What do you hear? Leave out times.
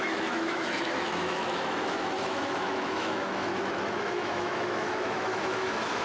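Several race trucks' engines running on a dirt oval, a continuous loud drone whose pitch rises and falls as they come round and pass.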